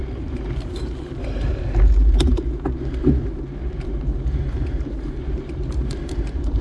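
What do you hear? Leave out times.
Mountain bike riding on a dirt trail, heard through a ride-mounted microphone: a steady low rumble of wind buffeting the mic and tyres rolling on dirt, with scattered clicks and rattles from the bike.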